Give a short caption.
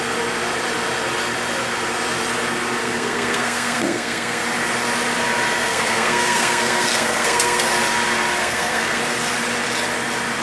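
Electric gear motor driving the single-action scraper agitator of a Groen RA-100 100-gallon stainless steel kettle, running steadily with an empty bowl: a constant mechanical hum and whine.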